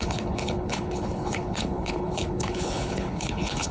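Tarot deck being shuffled by hand: a run of quick, irregular light card clicks.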